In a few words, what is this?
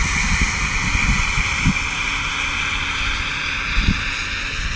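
tractor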